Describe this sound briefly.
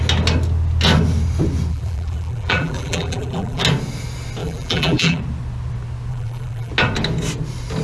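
Hands and tools working on gas piping at a water heater: scattered knocks, clicks and scraping.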